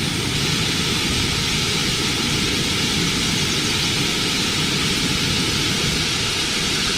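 Water pouring over a low weir, a steady rushing noise.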